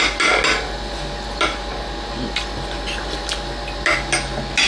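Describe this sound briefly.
Forks and spoons clinking against plates and ceramic bowls as people eat: scattered sharp clinks, some in quick clusters of several.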